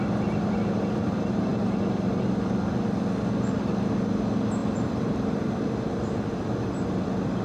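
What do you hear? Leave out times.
Steady low mechanical hum with a constant hiss, unchanging throughout.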